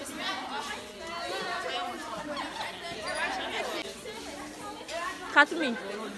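Many voices chattering at once in a large, echoing hall. About five and a half seconds in, one voice gives a short, loud, high-pitched cry above the chatter.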